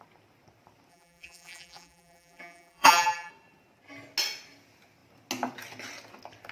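Metal ladle striking the rim of a metal pressure cooker pot twice, the first clink loud and ringing, then scraping and stirring through thick curry inside the pot.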